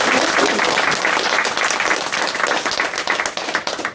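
A roomful of people applauding, a dense patter of many hands clapping that thins out and dies away near the end.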